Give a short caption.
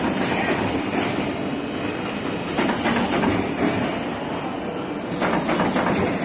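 Automatic corrugated paperboard partition assembly machine running.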